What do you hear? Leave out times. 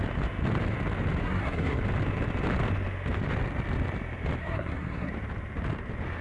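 Motorcycle engine running as the bike rides along, with wind buffeting the microphone.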